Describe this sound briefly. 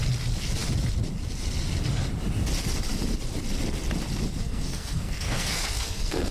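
Wind buffeting the microphone of a camera on a mountain bike riding over rough moorland track, with rumble from the tyres and bike.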